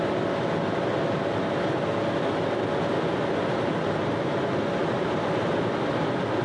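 BMW X3 xDrive35i's turbocharged straight-six held at about 6,000 rpm in sixth gear at top speed, around 259 km/h, heard from inside the cabin. The engine's steady note sits under a loud, even rush of wind and road noise, with no change in pitch or level.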